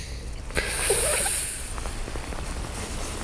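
A click, then a brief sharp hiss lasting under a second, about half a second in, over faint steady background noise.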